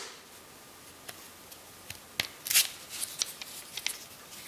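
Thin quarter-inch plywood parts clicking and rubbing against one another as they are handled. The sound is mostly quiet at first, then a scatter of light clicks and rattles begins about two seconds in.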